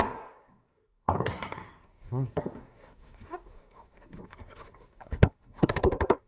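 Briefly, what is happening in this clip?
Spruce boards knocking and clattering against each other and the bench as glued finger-jointed shelf parts are fitted together: several clusters of sharp wooden knocks.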